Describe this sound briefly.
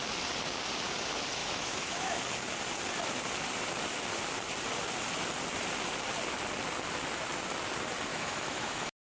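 Heavy rain falling steadily, a dense even hiss of downpour.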